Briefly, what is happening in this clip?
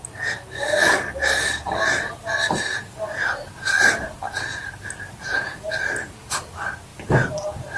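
A man breathing hard through a set of push-ups.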